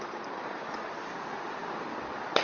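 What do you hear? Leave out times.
Electric fan running with a steady rushing noise.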